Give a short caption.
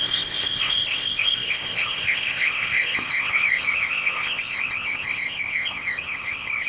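Feeder rod and spinning reel during a cast.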